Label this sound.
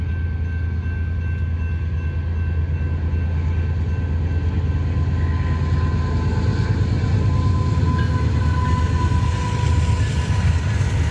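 freight train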